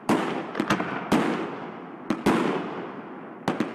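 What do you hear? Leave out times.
Aerial fireworks going off in quick succession.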